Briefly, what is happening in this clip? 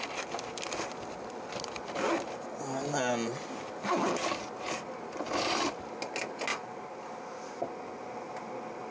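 Small items being handled and packed on a wooden workbench: scraping, rubbing and a string of short knocks as metal tins are set down and the kit is pushed into a nylon pouch.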